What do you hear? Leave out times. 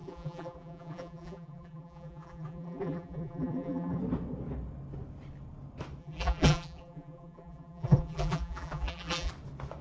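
A box of hockey cards being opened by hand: cardboard and pack wrappers rustling and tearing.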